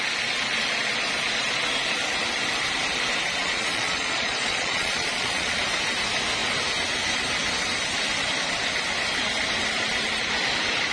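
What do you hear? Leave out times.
Home-built band sawmill running, its blade ripping lengthwise through a mahogany log: a steady, unbroken noise of blade and machine at an even level.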